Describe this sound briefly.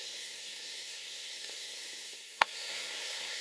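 Steady faint hiss of outdoor background noise, with a few faint ticks.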